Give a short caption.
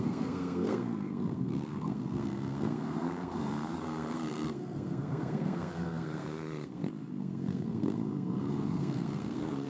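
Four-stroke trail motorcycle engines revving hard over a dirt track, several overlapping, their pitch rising and falling as the riders throttle on and off.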